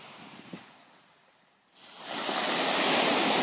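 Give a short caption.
Small waves breaking and washing up a sandy beach.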